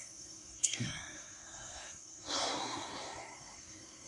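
A quiet room with a short sharp click about a second in, then a soft breath lasting about a second past the middle.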